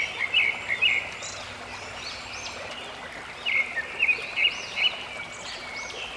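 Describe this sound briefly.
Birds chirping in three spells of quick, high calls over the steady rush of a waterfall.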